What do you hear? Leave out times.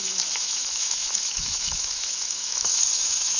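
Whole spice-coated fish frying in a wide metal pan, a steady sizzle.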